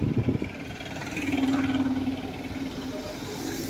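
Motor vehicle engine noise mixed with people's voices in the background.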